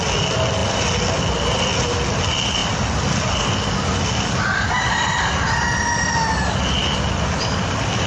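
A rooster crows once about four and a half seconds in, one drawn-out call lasting about a second, over faint repeated chirps.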